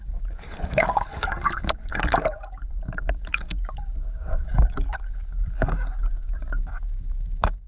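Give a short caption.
Water splashing and sloshing at the side of a small boat, with many irregular knocks against the hull and a steady deep rumble, as a large pike is released into the lake.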